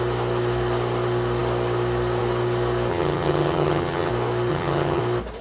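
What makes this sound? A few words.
washing machine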